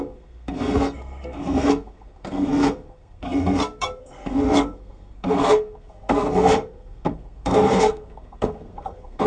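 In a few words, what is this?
metal file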